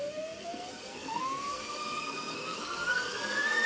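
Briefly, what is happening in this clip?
2009 Zero MX electric motorcycle's drive motor spinning up on the bench under throttle, powered from a single row of its battery cells.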